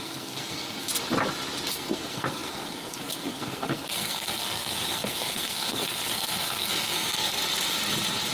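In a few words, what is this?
cooking pot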